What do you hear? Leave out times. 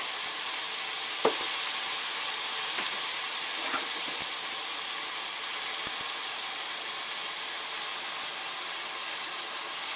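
Cubes of marinated lamb searing in oil in a stainless steel pot: a steady sizzle. A few sharp clicks come from the stirring utensil against the pot.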